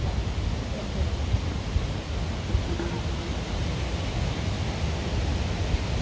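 Steady rushing outdoor noise with an uneven low rumble underneath, with no distinct sound events standing out.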